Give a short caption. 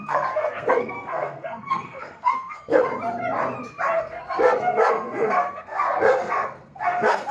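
Several kennelled dogs, German shepherds among them, barking and yelping continuously, their calls overlapping.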